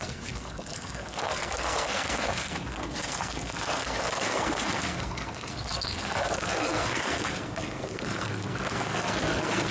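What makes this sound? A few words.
water splashing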